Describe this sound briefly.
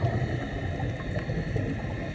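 Underwater sound on a scuba dive.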